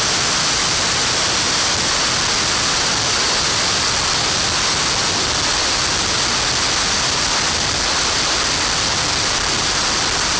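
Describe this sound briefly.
Steady, loud rush of airflow and turbine noise heard from on board a turbine-powered RC jet in flight, with a constant high hiss and no change in level.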